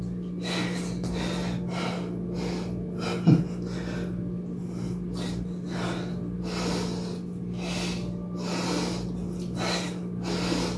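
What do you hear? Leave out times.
A man breathing hard in quick, rhythmic breaths from the effort of a set of dumbbell triceps kickbacks taken near failure.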